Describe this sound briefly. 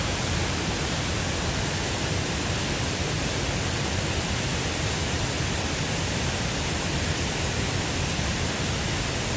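Jägala waterfall.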